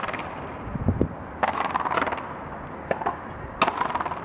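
Racket frontón rally: the ball struck by rackets and hitting the wall, heard as irregular sharp cracks and knocks, several close together.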